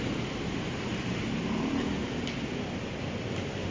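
Steady road traffic noise from a busy city street below: a continuous rush and hum of passing cars and motorcycles.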